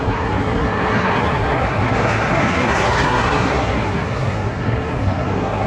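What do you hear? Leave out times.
Steady street and traffic noise.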